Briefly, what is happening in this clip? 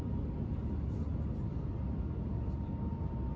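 Steady low rumble of the Shanghai Maglev (Transrapid) maglev train running at speed, heard inside the passenger cabin.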